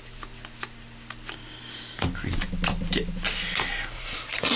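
Trading cards being handled and slid against one another, with faint ticks and slides, and a louder rustle of card and wrapper handling near the end. A low steady hum comes in about one and a half seconds in.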